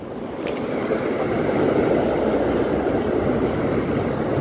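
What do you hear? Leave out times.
Surf washing onto a shallow reef shore.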